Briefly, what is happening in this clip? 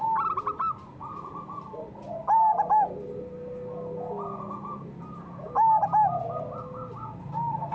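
Zebra dove (perkutut) cooing.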